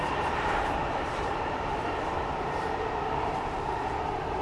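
Dubai Metro train running between stations, heard from inside the carriage: a steady rumble and rush of running noise with a constant whine in it.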